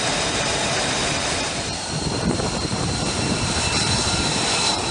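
Jet aircraft engines running: a steady rush of noise with a thin, high, steady whine.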